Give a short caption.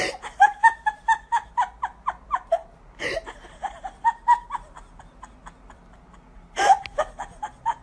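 A person laughing hard off camera.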